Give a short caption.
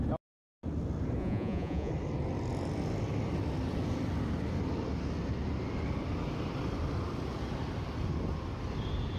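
Steady road and wind noise from riding on a motorcycle through city traffic, with the bike's engine underneath.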